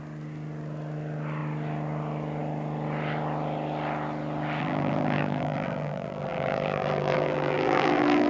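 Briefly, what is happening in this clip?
Beechcraft Bonanza A36 single-engine propeller plane climbing out after takeoff.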